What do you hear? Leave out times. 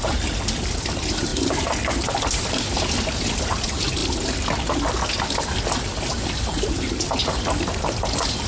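Water wheel turning.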